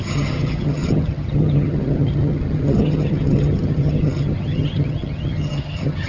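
Wind buffeting a camera microphone, a continuous uneven low rumble, with a few faint high chirps near the end.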